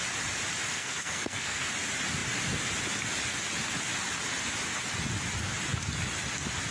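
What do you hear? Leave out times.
Heavy typhoon rain falling steadily.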